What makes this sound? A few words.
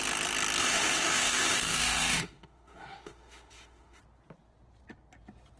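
impact driver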